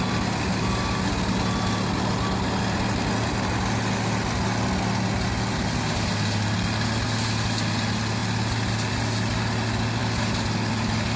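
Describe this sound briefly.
Ford 300 inline-six engine of a Tarco Big-T-Vac leaf vacuum running steadily at work, with the rush of its fan drawing leaves in through the intake hose.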